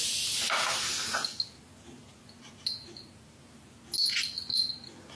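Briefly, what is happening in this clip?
Plastic bottle cap knocking and scraping on a hard stone floor as a kitten bats and paws at it: scattered light clicks.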